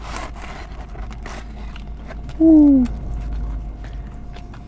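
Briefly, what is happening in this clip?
Pizza slices pulled from a cardboard pizza box and eaten.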